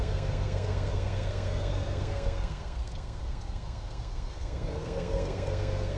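Engine of lawn power equipment running steadily in the background over a steady hiss. Its hum drops away about halfway through and comes back near the end.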